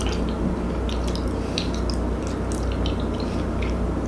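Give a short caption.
Close-miked eating sounds: chewing with wet mouth clicks and smacks as food is taken from a wooden spoon, over a steady low hum.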